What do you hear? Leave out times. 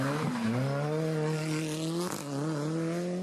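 Abarth 124 Rally car's engine running hard past the roadside.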